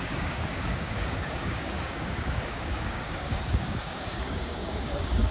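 Waterfall pouring into a river: a steady rush of falling water. Wind buffets the microphone in irregular low gusts.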